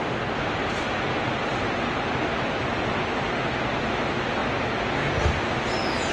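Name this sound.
hiss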